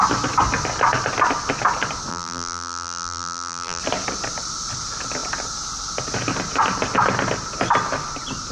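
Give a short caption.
A periodical cicada fluttering its wings on its back in a dish: three bursts of rapid clicking rattles as wings and legs strike the dish, over a steady high hiss.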